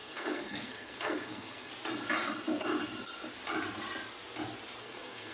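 A woman's short, effortful grunts and breaths, about two a second, as she works through an exercise.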